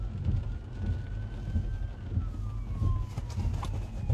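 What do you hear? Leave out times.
Police car siren wailing, its pitch rising quickly, holding.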